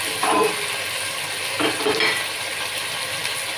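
Onions, tomatoes and green chillies sizzling as they fry in sesame oil in a clay pot, with a few short knocks about half a second and one and a half seconds in.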